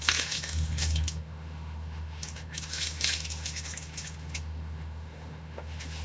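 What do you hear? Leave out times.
Raw pork chops being handled and laid onto sauerkraut and chopped onion in a slow-cooker crock: three spells of soft, wet handling noises.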